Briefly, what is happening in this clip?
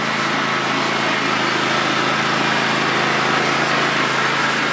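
John Deere X320 lawn tractor's 22 hp Kawasaki V-twin engine running steadily under load as the tractor climbs a steep slope, without bogging down.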